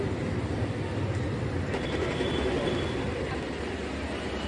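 Steady low rumble of city street noise, with a faint high whine coming and going about two to three seconds in.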